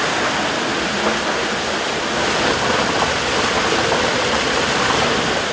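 Steady rush of a rocky river flowing over boulders.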